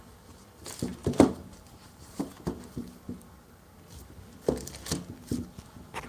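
Hands handling a thick paperback book over plastic mailer packaging: scattered taps and rustles, the loudest about one and a half seconds in.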